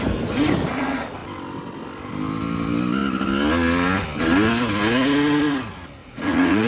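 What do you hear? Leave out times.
1974 Arctic Cat Cheetah snowmobile's two-stroke twin engine being revved over and over.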